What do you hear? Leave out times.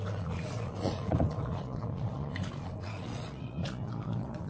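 Chewing and the small wet clicks of rice being mixed and scooped by hand from metal plates, over a steady low hum.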